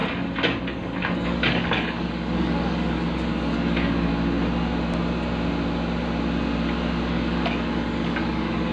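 Excavator's diesel engine running steadily, heard from inside the cab, with a few knocks in the first two seconds.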